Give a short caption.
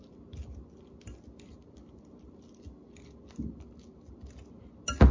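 A metal fork mashing ripe bananas into a purée in a glass bowl: irregular soft squishes and small clicks of the fork against the glass.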